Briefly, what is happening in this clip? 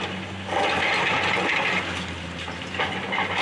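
Caterpillar excavator's diesel engine running steadily while its bucket works at a brick chimney, with several stretches of scraping, cracking and clattering as brick and debris break away and fall.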